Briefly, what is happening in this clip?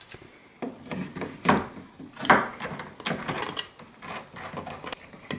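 Handling noise of a metal screw clamp and a plastic belt-sander body being fitted to a workbench edge: a run of light clicks and knocks, the loudest two close together.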